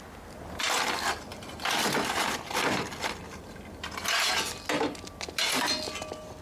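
Shovel scooping lump coal from a bin, the metal blade scraping and the lumps clattering, in several separate scoops about a second apart.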